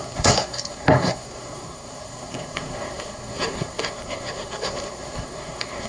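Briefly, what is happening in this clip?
Hand tools and a metal shift arm being handled on a workbench.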